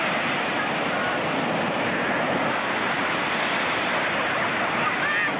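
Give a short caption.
Ocean surf breaking and washing up the beach: a steady, even rush of noise.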